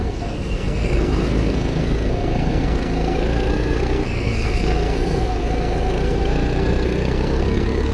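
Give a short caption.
Go-kart engine heard up close from the kart itself under hard driving, its note climbing and falling again and again as the throttle is worked.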